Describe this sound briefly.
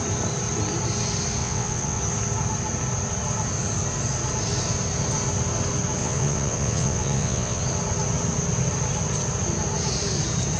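Outdoor ambience: a steady high-pitched insect drone over a continuous low rumble.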